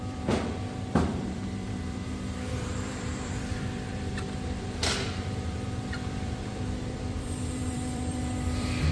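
Bystronic Xpert 320 CNC hydraulic press brake idling with a steady hum from its hydraulic pump, while a sheet of chequer plate knocks sharply against the tooling and back gauge a few times as it is positioned.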